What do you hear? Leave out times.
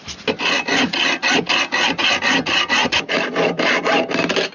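Hand file rasping across a small metal tube, the diesel heater's fuel pickup pipe, in two long runs of quick, even strokes. Before them come scattered scrapes and clicks of tool work.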